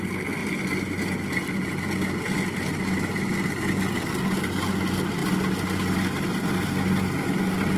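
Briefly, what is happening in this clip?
Kubota DC70 rice combine harvester running under load while it cuts and threshes.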